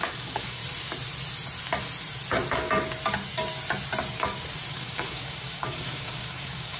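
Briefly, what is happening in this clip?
Diced carrots and onion sizzling in a nonstick frying pan as a wooden spatula stirs them.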